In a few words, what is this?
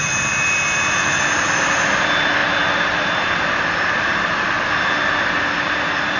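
vacuum cleaner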